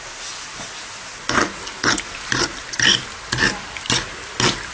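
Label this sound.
spoon stirring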